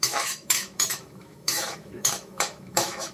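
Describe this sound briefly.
A steel spatula scraping and clinking against a metal kadai, stirring cashews frying in ghee.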